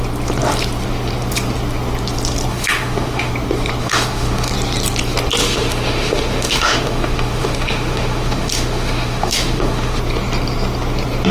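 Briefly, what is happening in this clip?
Close-miked chewing and wet mouth sounds of eating instant noodles: short scattered smacks and clicks.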